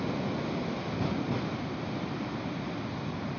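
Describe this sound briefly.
Heavy ocean surf: large breaking waves and sheets of foam washing up over a sandy beach, making a steady rushing noise that swells and eases a little from wave to wave.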